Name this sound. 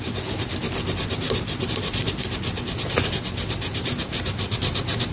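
scribbling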